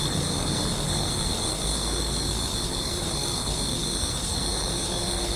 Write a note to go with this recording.
The insects in the bushes, traffic sound, The train runs through, Zoom H6